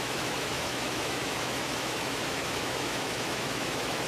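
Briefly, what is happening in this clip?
Strong wind gusting across the microphone in heavy rain, rising and falling in swells.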